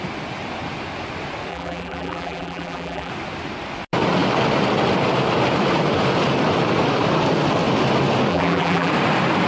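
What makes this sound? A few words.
stream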